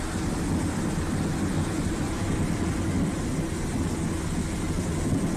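Foundry noise: a loud, steady roar with no clear pitch around molten metal pouring from a spout. It starts abruptly just after the start and cuts off suddenly near the end.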